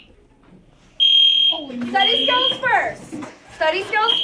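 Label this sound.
fire alarm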